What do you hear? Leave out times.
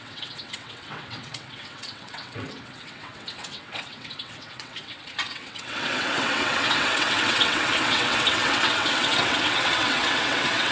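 An egg frying in hot oil in a steel wok.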